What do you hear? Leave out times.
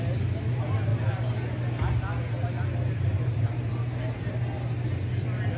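Steady low hum filling a large indoor sports hall.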